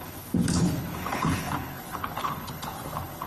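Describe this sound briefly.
Hands handling a plastic bullet security camera and an aluminium junction box.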